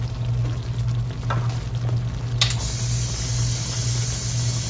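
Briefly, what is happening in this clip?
Skillet of smothered turkey meatballs in onion gravy sizzling and bubbling on the stove, over a steady low hum.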